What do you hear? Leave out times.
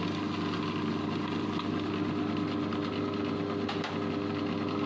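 Electric food processor motor running steadily, its blade whipping instant coffee and water into a froth.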